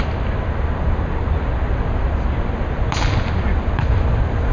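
Beach volleyball being struck by players' hands and forearms: a faint distant hit just after the start, then two sharp slaps about a second apart, the second and loudest as a diving player digs the ball. A steady low rumble runs underneath.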